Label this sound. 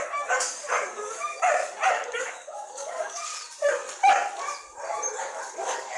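dogs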